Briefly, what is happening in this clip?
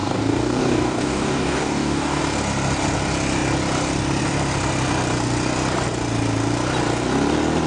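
ATV engine running under way, steady for most of the time.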